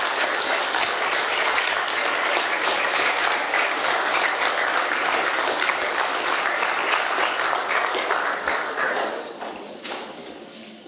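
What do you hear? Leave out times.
Audience applauding steadily.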